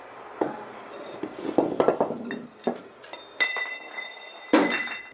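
Steel motor parts clinking and knocking against each other and on a concrete floor as they are handled and set down, a string of sharp knocks with a quick cluster in the middle. One strike about three and a half seconds in leaves a ringing metallic tone that stops abruptly near the end.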